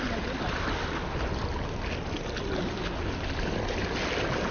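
Sea waves washing and splashing over shoreline rocks, a steady rush of surf, with wind rumbling on the microphone.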